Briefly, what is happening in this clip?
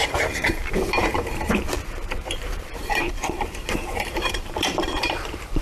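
A hand tool working a seized rear drum-brake adjuster on an MGB's backplate: scattered metallic clinks.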